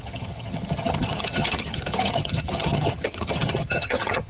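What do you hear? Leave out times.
Batter being beaten by hand in a glass bowl: rapid clicking and scraping of the utensil against the bowl, in spells with short pauses.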